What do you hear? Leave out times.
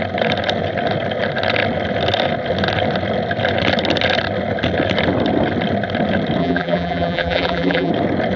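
Mountain bike riding over a bumpy dirt track, heard from a camera mounted on the bike: a steady rush of wind and tyre noise with frequent irregular clicks and rattles from the bumps.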